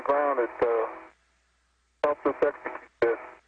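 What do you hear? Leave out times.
Speech over a spacewalk radio loop.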